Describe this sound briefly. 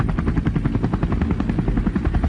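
Helicopter in flight heard from inside the passenger cabin: a steady, rapid rotor chop over the engine's low drone.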